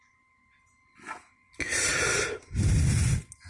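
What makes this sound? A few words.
air noise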